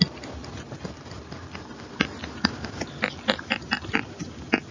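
Stylus tapping on a writing tablet as letters are handwritten: one sharp tap near the start, then, about two seconds in, a quick run of about nine taps.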